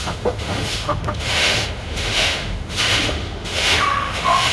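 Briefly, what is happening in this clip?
Chickens clucking.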